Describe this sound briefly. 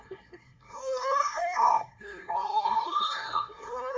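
Whimpering, crying wails in a baby's voice.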